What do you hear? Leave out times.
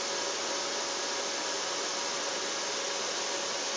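Cooling fans of a Dell C6100 rack server running steadily: an even rushing noise with a few steady whining tones.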